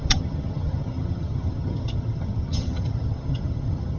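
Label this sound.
wrench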